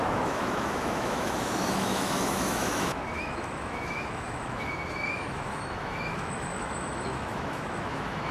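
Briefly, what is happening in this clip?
Busy city-street traffic: a steady wash of car and bus engines and tyres.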